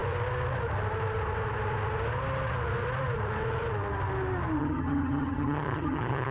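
Kart cross buggy's motorcycle engine running hard under racing throttle, heard onboard: its pitch rises and falls with the throttle, drops for about a second around four and a half seconds in, then climbs again, over a steady low rumble.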